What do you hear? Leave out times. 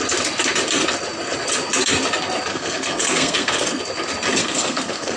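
Motor-driven rotisserie grill turning whole chickens on spits: its sprockets and drive chain clatter in a fast, uneven ticking over a steady faint whine.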